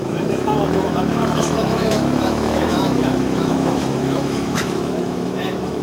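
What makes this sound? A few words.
motorcycle engine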